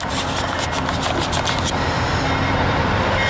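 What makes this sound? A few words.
passenger train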